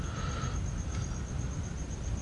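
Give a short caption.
Crickets chirping steadily.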